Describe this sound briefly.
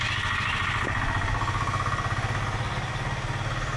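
A large coach's diesel engine idling with a steady low rumble. Birds chirp faintly now and then over it.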